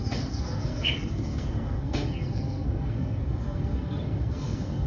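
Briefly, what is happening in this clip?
Steady low outdoor background rumble, with a few faint short bird chirps and soft clicks over it.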